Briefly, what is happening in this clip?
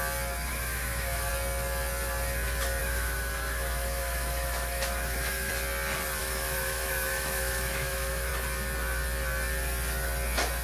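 Corded electric dog grooming clippers running steadily while shaving a large dog's coat short. A few brief clicks cut through.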